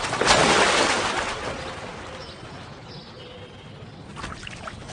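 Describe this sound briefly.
A big water splash, a body plunging into a pond.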